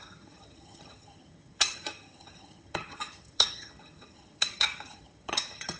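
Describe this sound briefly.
Metal spoon scraping and tapping on a plate as sugar is pushed off it into a blender jar.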